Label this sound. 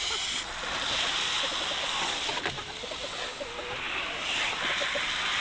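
garden hose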